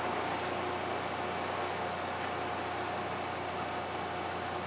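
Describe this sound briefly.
Steady drone of machinery aboard a bottom-trawl fishing boat.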